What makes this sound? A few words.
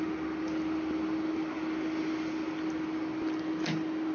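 slime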